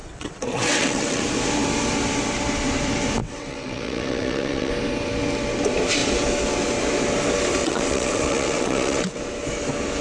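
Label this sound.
pool pump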